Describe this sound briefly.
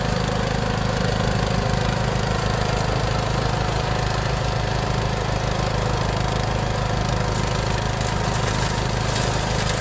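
Engine of a DAKR walk-behind two-wheel tractor with a mower deck running steadily under load while cutting tall dry grass.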